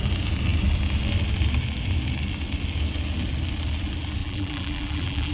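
Boat engine running, a steady low rumble.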